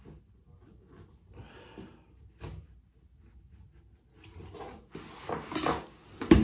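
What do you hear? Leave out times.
Water draining from a towel radiator's opened valve fitting, trickling and splashing into a plastic bowl as the radiator empties.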